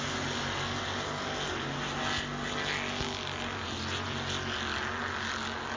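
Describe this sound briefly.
Off-road race trucks' engines revving hard at full throttle.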